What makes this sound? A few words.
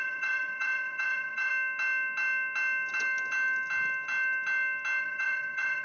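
crossing bell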